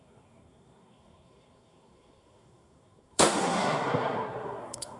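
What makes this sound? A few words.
revolver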